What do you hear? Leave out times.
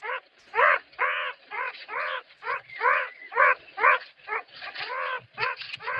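Meerkat pup giving its continuous begging call.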